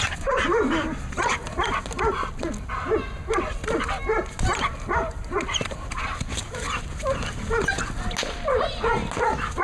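German Shepherd barking rapidly and continuously, about three barks a second, at a decoy in a bite sleeve during protection training, with a couple of sharp cracks in the second half.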